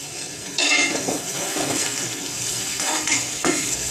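Cut okra sizzling as it dry-fries in a kadai, stirred and tossed with a metal slotted spoon that scrapes and knocks against the pan about a second in and a few times near the three-second mark. It is sautéed uncovered on low heat without water, with salt just mixed in, so the slimy texture cooks off.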